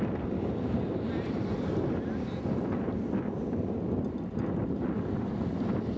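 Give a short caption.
Wind buffeting the camera microphone.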